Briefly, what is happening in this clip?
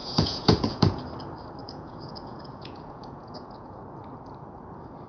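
Chewing a crunchy chocolate finger biscuit.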